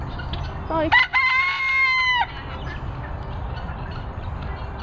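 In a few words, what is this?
rooster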